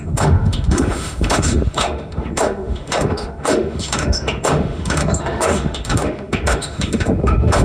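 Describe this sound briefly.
Hand-operated hydraulic cab-tilt pump on a Kenworth Aerodyne cabover, its handle pumped up and down to raise the cab.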